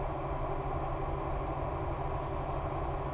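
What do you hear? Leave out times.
Steady, unchanging drone of an RC plane's E-flite Power 10 electric motor spinning an 11x7 APC propeller in flight, mixed with rushing air.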